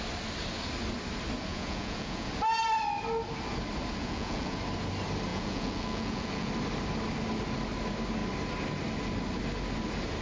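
Indian Railways passenger train pulling in alongside the platform, its coaches rumbling past close by. A short locomotive horn blast sounds about two and a half seconds in.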